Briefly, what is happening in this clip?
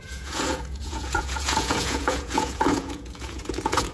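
Fried arbi (colocasia) slices being tipped from a wire strainer onto paper towel.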